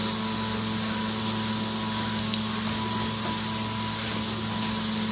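Loose cellulose insulation being blown through a hose: a steady rush of air and fibre over the even hum of the blowing machine.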